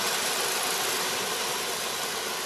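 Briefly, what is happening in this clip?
Rice combine harvester running as it cuts and threshes rice, a steady mechanical hiss with little clear engine pitch. It fades as the machine moves off.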